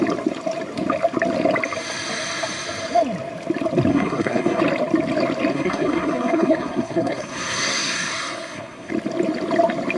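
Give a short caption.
Scuba diver breathing through a regulator underwater.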